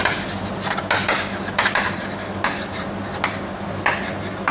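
Chalk writing on a chalkboard: a string of short, irregular taps and scratches as the chalk strikes and drags across the board, about a dozen strokes, over a faint steady hum.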